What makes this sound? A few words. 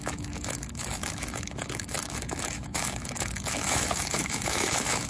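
plastic film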